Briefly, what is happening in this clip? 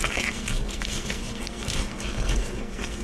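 Paper napkin crinkling and crumpling as hands are wiped with it, a steady run of small irregular crackles and clicks.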